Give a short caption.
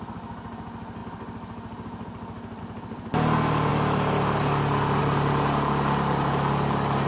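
An engine running steadily with a droning hum.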